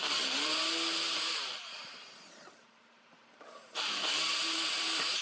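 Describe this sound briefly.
Electric drill with a twist bit boring holes through a round wooden rod, in three runs, its motor spinning up and winding down each time.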